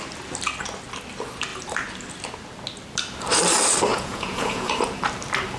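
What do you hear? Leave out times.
Close-miked eating sounds of a man eating spicy meatballs and rice vermicelli: many small wet chewing and lip-smacking clicks.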